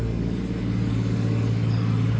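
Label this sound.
mini excavator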